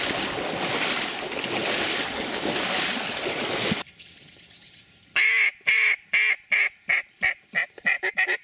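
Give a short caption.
Wading through shallow marsh water and dry reeds.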